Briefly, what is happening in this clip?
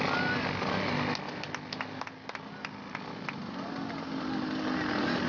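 A pack of racing go-karts with small single-cylinder four-stroke clone engines running on a dirt oval, their engine notes rising and falling in pitch as they pass and go round.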